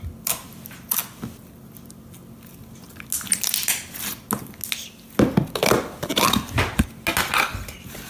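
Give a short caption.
Clear slime being pressed, poked and stretched by hand, giving irregular sharp pops and crackles.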